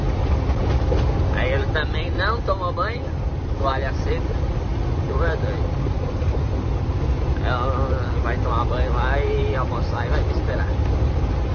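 Steady low rumble of a truck's engine and tyres on a wet highway, heard from inside the cab while driving in the rain.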